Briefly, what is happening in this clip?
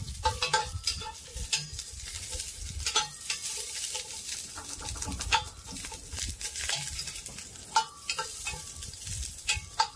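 Onions sizzling in a hot Dutch oven while a utensil stirs them, with many sharp clicks and scrapes against the pot. Wind rumbles on the microphone underneath.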